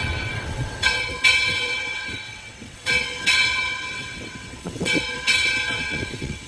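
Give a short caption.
Arcade & Attica No. 18, a 2-6-0 steam locomotive, rolling slowly with its bell ringing steadily.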